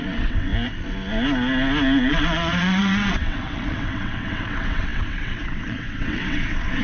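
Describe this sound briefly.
Motocross bike engine revving hard under way.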